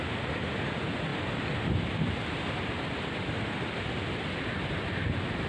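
Steady rush of river water tumbling over rocks at a waterfall's rapids, an even noise that holds level throughout.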